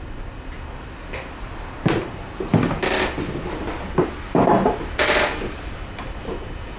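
A few sharp knocks and clinks of a wine bottle and glass being handled and set down on a wooden table, the loudest a little under halfway through, with short rustling stretches between them.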